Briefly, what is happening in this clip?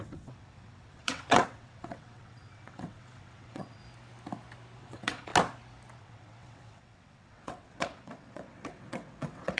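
Skateboard ollies.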